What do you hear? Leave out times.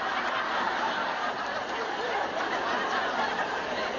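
A large audience of women laughing together, a dense wash of many voices.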